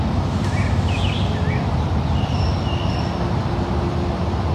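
Outdoor background: a steady low rumble with a few faint, short bird chirps and whistles in the first half.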